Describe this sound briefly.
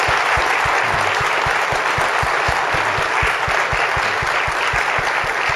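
Large audience applauding steadily.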